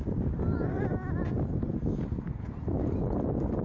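Footsteps crunching on a dirt and gravel trail, with wind buffeting the microphone as the camera is carried along.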